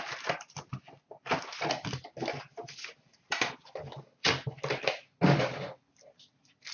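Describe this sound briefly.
Cardboard hobby box of trading cards being torn open by hand and its wrapped card packs pulled out and stacked. It is an irregular run of rustling, crinkling and tearing noises.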